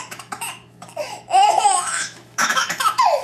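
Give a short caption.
Ten-month-old baby laughing over and over in short bouts.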